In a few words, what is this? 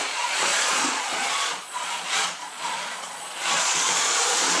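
robot motor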